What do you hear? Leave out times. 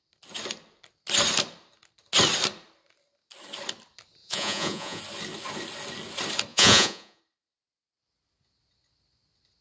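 Hole saw in a power drill cutting the lock bore through a door, run in bursts: four short spurts.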